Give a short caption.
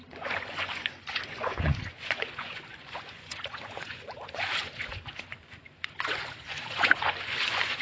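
Wading through the shallow water of a flooded rice paddy: irregular sloshing and splashing around the legs.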